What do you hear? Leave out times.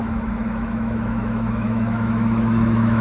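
Subway train standing at the platform, its onboard equipment humming steadily with a low, even drone.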